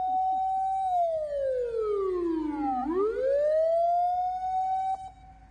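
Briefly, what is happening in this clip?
Siren on a small Japanese fire truck wailing.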